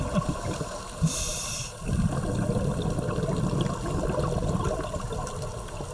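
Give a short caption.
Scuba diver breathing through a regulator underwater.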